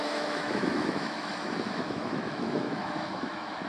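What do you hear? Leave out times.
MAN rigid lorry driving past on a wet road.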